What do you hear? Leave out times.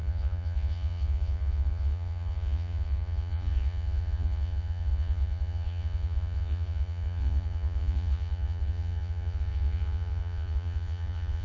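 Diesel freight locomotive's multi-note air horn sounding for a grade crossing.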